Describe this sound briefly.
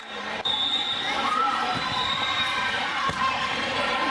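Volleyballs being hit and bouncing on a hard court floor, amid overlapping voices of players and spectators in a large sports hall.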